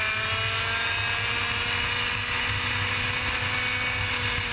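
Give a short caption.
Two-stroke kart engine heard onboard at racing speed, its pitch climbing on the straights and dropping under braking into corners, several times over.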